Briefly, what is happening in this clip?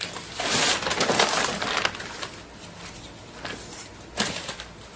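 Sheets of brown pattern paper rustling and crinkling as they are picked up, shifted and laid flat by hand.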